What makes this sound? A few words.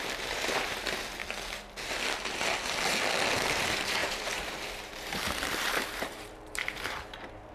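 bubble wrap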